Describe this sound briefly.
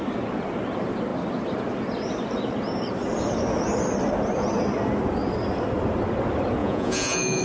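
Outdoor background noise with birds chirping faintly.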